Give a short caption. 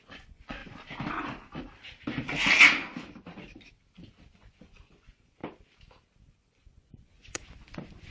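Dogs, a Leonberger puppy and a Chihuahua, panting.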